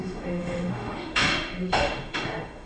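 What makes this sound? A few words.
spoon and bowl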